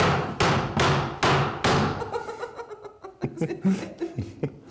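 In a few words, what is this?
hammer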